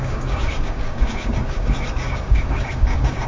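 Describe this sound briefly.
Felt-tip marker scratching across paper in short, quick, irregular strokes as a name is handwritten.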